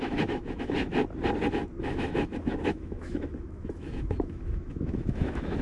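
Footsteps on asphalt with scraping and clothing rustle from someone walking at a steady pace, over a low rumble; a few louder knocks come near the end.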